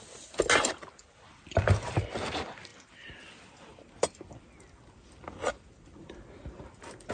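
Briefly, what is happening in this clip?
Scattered clicks, scrapes and rustling of things being handled.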